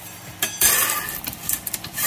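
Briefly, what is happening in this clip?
Metal putty knife scraping and knocking against the 3D printer's bed and a printed plastic part as it is pried off. Scattered scrapes and clicks.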